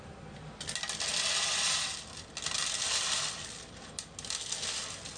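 A cat eating dry kibble from the plastic bowl of a gravity food feeder: the kibble clatters and crunches in two longer spells, with scattered clicks between.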